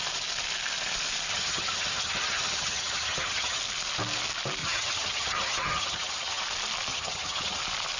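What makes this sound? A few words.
frying food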